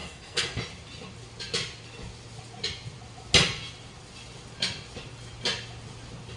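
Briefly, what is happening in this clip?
Irregular metal clinks and knocks from hand tools striking and levering on a truck wheel during tyre removal.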